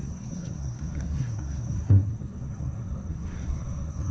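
Steady high-pitched insect drone, likely crickets, over a low rumble, with a few faint clicks and one sharp knock about two seconds in as a caught crappie is handled in a kayak.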